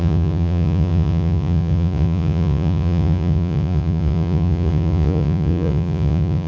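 Steady in-flight cockpit noise of a two-seat glider: rushing air with a constant low hum.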